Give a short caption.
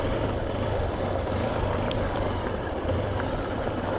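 Motorcycle being ridden along a gravel road: steady engine and tyre noise, with wind buffeting the helmet-mounted microphone.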